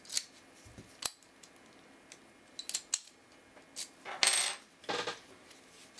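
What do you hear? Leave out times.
Key sliding into and turning in a Vachette Assa Abloy 70mm brass padlock, a series of small metallic clicks and clinks.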